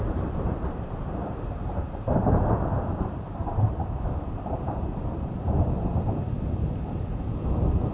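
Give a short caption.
Thunder rolling.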